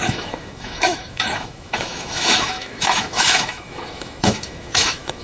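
A handful of irregular sharp knocks and clatters of hard objects, the loudest about four and a half seconds in, followed near the end by a short rising squeal.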